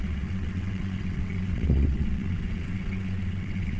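A 4x4's engine running steadily with a low hum, with a brief louder rumble about two seconds in.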